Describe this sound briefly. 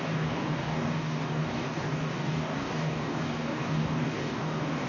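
Opera orchestra playing a loud, rushing passage with no voice.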